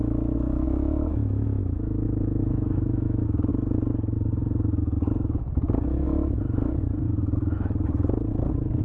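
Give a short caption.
Honda CB500X's parallel-twin engine running at low, steady revs on a dirt trail.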